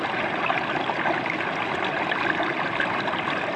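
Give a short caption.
Gentle babbling water, a small stream trickling and splashing steadily.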